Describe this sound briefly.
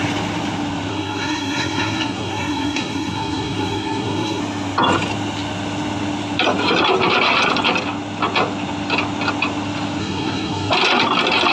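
Komatsu PC210 excavator's diesel engine running at a steady speed while the boom and arm are worked.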